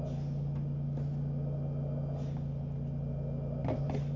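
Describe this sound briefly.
Home ventilator running.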